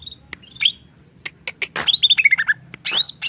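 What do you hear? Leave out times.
Greater green leafbird (cucak ijo) singing: a fast, continuous run of sharp, high whistled notes, sweeps and clicks.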